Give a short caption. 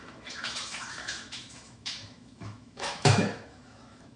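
Toothbrush scrubbing teeth hard through a mouthful of toothpaste foam: a quick run of wet brushing strokes.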